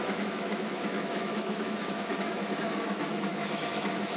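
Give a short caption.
Caterpillar D8N crawler dozer heard from inside its cab as it travels: the six-cylinder diesel running steadily under the dense rattle of the steel tracks.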